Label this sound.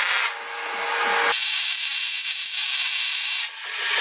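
welding arc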